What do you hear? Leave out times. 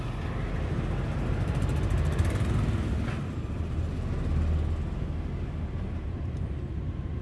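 Heavy lorry's diesel engine running at low road speed, heard from inside the cab as a steady low rumble with tyre and road noise.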